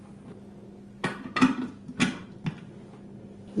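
Four sharp hard-plastic clicks and knocks, spread over about a second and a half from about a second in, as the lid and motor top of a Bosch mini food processor are fitted and locked onto its bowl.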